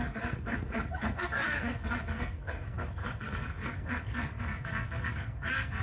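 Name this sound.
duck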